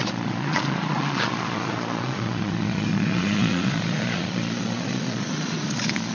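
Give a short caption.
Road traffic: vehicle engines running and passing.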